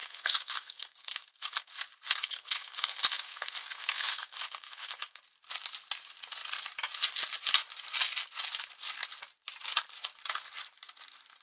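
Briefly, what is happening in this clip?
Plastic parcel wrap being handled, torn and crinkled open by hand.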